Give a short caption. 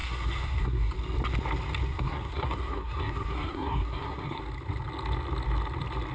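Water sloshing and gurgling against the hull of a capsized Laser 2000 dinghy, heard through a camera mounted on the boat at the waterline and partly underwater, so the sound is muffled and rumbling.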